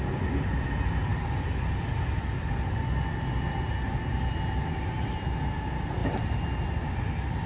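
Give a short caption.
JR West 207 series electric train running, heard from inside the front car: a steady rumble of wheels on rail under the whine of the inverter-driven traction motors.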